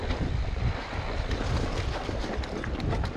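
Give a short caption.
Mountain bike being ridden over a forest trail: tyres rolling over dirt and leaves, with knocks and rattles from the bike over bumps and wind rumbling on the microphone.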